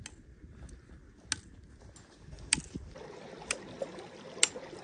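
Sharp clicks, a bit over a second apart, of trekking-pole tips striking stones over a low rumble. About three seconds in, a small mountain stream trickling among rocks comes in, with two more clicks over it.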